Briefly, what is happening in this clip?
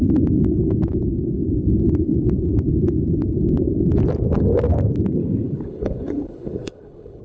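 Swollen stream in spate heard from underwater: a dense, muffled low rumble and gurgle of churning water and bubbles.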